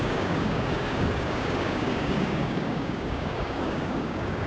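Sea surf surging and washing against a rocky shoreline, a steady rushing noise, with wind buffeting the microphone.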